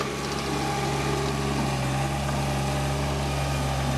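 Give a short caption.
Engine of a tracked stand-on compact loader running steadily under load while its chain trencher digs through soil, with scraping and clattering over the engine sound.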